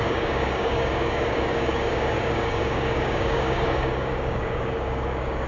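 Steady road and engine noise inside a moving car, picked up by a dashcam's built-in microphone, with a faint constant high-pitched whine.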